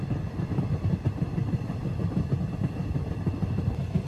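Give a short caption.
Diesel-hauled intercity passenger train running on the track, a dense rumble with rapid wheel clatter.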